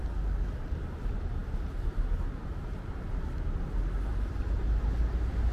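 Street ambience: a steady, deep rumble of road traffic.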